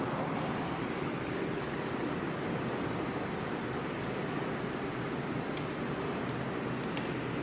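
Steady mechanical background noise, an even rushing hiss over a low hum, with a few faint light clicks in the second half.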